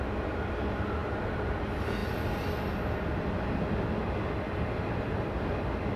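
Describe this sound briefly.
Suburban SUV driving along a gravel logging road: a steady, loud rumble of engine and tyres.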